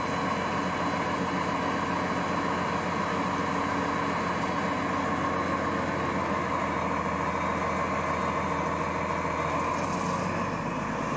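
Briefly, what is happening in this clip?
DB class 218 diesel-hydraulic locomotive with its MTU 12V 956 TB11 V12 diesel engine running under power as it hauls a passenger train.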